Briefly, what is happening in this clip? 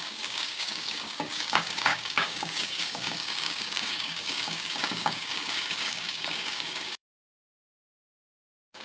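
Chicken, mushrooms and sliced olives sizzling in a frying pan while a wooden spatula scrapes and taps against the pan as they are stirred.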